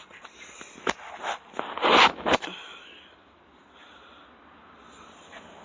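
Rubbing, scraping and knocking on the phone's microphone as it is handled and moved, with one loud, brief rustling scrape about two seconds in, then quieter.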